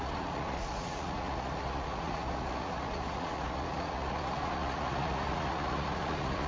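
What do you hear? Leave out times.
A JR Shikoku diesel railcar's engine idling with a steady low hum at the platform.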